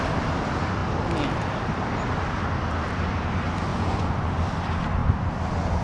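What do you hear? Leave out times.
Steady low rumble of outdoor background noise, like road traffic.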